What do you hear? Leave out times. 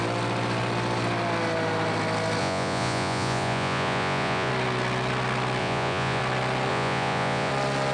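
Airboat engine and propeller running loud and steady while under way across marsh grass.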